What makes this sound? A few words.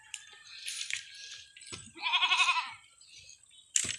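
goat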